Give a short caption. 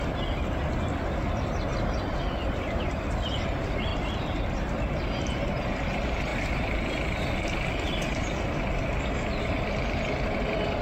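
Steady outdoor ambience of a spring snowstorm: an even low rumble and hiss, with faint short chirps scattered through it.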